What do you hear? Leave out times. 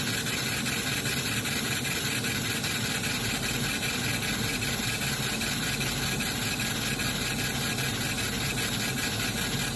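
Laser engraver raster-engraving a photo into plywood: the laser head's carriage runs rapidly back and forth in an even, repeating rhythm over a steady hiss.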